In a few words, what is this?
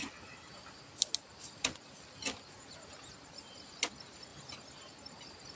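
hoe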